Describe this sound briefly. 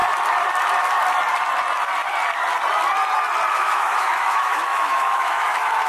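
Football stadium crowd cheering and clapping, steady throughout, with indistinct voices mixed in.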